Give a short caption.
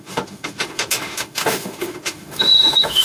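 Scattered, irregular light clicks and taps of oil pastel sticks and their boxes being handled and shifted on a tabletop.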